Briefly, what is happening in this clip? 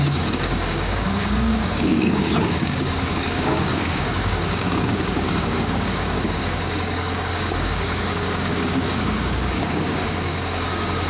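Large Caterpillar wheel loader's diesel engine running under load as it pushes a granite block, its pitch rising and falling.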